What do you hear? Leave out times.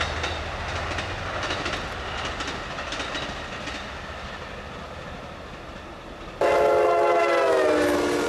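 Amtrak passenger train rolling past, its wheels clicking over rail joints.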